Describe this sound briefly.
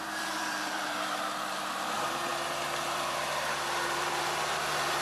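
Kubota ARN460 rice combine's diesel engine running.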